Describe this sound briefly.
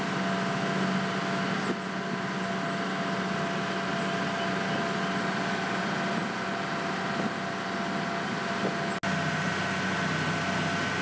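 Ferry boat's engine running steadily while under way, a constant droning hum.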